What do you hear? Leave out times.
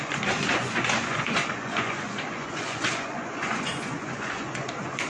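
Newspaper rustling and crinkling as a sheet is folded and pressed flat by hand on a table.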